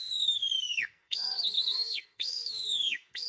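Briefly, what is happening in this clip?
A person whistling loudly and repeatedly to a flock of flying pigeons: piercing whistles, some held and many sliding down in pitch, with a few short shouted calls in between. This is the calling a pigeon flyer uses to work his flock overhead.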